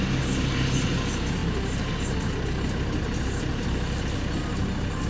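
Off-road 4x4 engines running steadily at low revs as the vehicles crawl through a muddy field.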